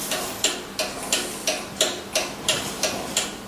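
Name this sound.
clock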